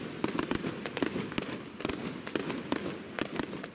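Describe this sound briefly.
Aerial fireworks bursting overhead: a rapid, near-continuous run of bangs and crackles.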